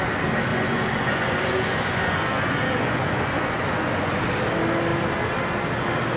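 Small scratch-built foam RC airplane in flight, its electric motor a faint high whine over a steady rushing background; the whine dips in pitch briefly about two and a half seconds in.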